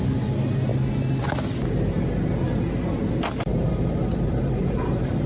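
Supermarket ambience: a steady low rumble and hubbub, with two sharp clicks about two seconds apart.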